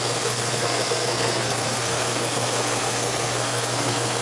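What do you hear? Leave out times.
Teletype Model 19 machines running together: the transmitter-distributor reads a punched tape of alternating R and Y characters, the standard RY test pattern, and the page printer types them out. This makes a dense, steady mechanical clatter over the hum of the motors.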